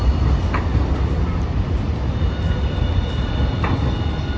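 Hiroshima Electric Railway articulated low-floor trams running over street track on a curve: a steady rumble of steel wheels on the rails, with faint high squealing tones from the wheels taking the curve that fade and return.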